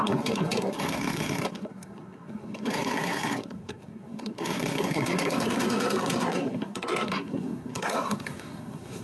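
Electric sewing machine stitching through knit fabric and twill tape in three runs, the last lasting about two seconds, with short stops between them as the seam is backstitched. A few sharp clicks follow near the end.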